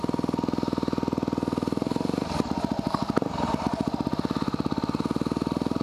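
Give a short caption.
2010 Yamaha WR250R dual-sport's single-cylinder four-stroke engine running at low revs with steady, rapid firing pulses as the bike moves off slowly.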